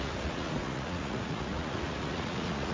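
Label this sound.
river rapids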